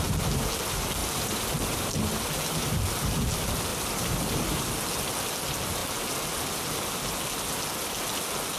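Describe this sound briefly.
Steady rain drumming on a tin roof.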